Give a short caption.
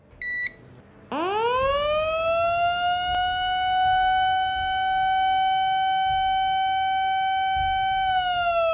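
A short high beep.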